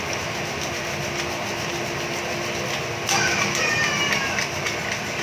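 Soapy hands rubbing together over a sink while lathering: faint wet rubbing over a steady low hum. A brief high squeak, falling in pitch, comes about three seconds in.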